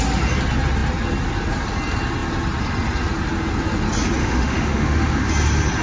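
Heavy-duty container forklift's diesel engine running steadily under load, with a sharp hiss right at the start and brief fainter hisses about four and five and a half seconds in.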